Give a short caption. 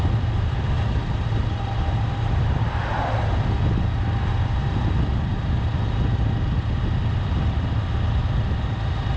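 Honda 400X motorcycle's parallel-twin engine running steadily under way, with a heavy, even low rumble.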